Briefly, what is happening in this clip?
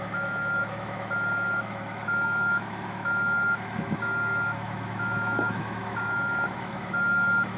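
Case 580M backhoe loader's diesel engine running steadily.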